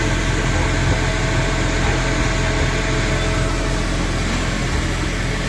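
Steady low machine-like hum under a wash of even background noise, with a faint steady tone that fades out about halfway through.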